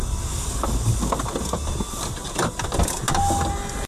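Low road rumble inside a moving car, broken by a series of sharp clicks and knocks, the loudest two about three seconds in, then the sound cuts off suddenly near the end.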